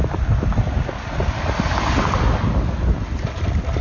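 Wind buffeting the microphone of a camera carried on a moving bicycle: a steady low rumble, with a rushing hiss that swells and fades about two seconds in.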